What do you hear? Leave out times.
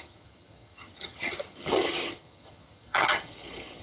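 Intermittent handling noises from a chain-hung hydraulic ram press on a harmonic balancer being adjusted: two sharp metal clicks and softer rubbing, between several short hissing bursts.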